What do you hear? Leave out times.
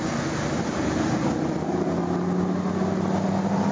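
Bertram 33 flybridge motor yacht running at speed as it passes.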